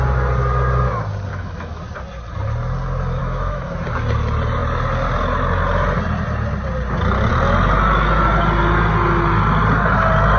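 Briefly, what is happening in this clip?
Kubota M6040SU tractor's diesel engine running under load as it pulls a disc plough through heavy wet soil.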